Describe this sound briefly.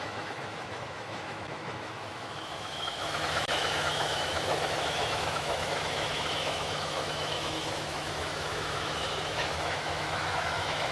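DSB class F steam tank locomotive No. 654 passing with its coach: steam hissing and wheels clicking over the rail joints, fading slowly as the train moves away.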